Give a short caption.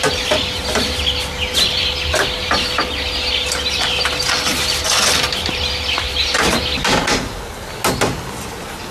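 Split bamboo strips clattering and knocking against a bamboo frame as they are woven into a coop wall.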